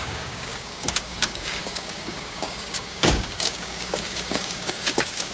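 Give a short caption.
Car engine dying away as the car stops.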